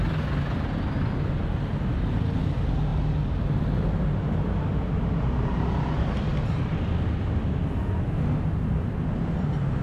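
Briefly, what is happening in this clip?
Busy street traffic: motorcycle and car engines running close by, heard as a steady mix of engine and road noise without pauses.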